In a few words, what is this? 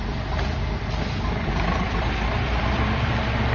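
tractor engine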